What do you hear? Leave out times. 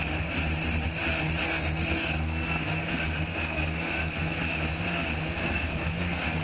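Turbocharged Subaru engine of a sand rail running under steady throttle at speed on sand.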